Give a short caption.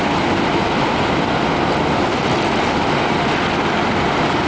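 Steady, unbroken drone of ship engines mixed with water noise, with no distinct events.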